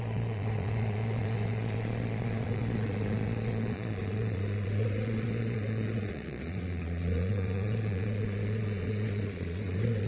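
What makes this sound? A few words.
truck engine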